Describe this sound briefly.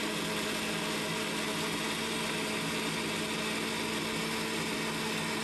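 Countertop blender running at full speed, churning milk, banana and yogurt.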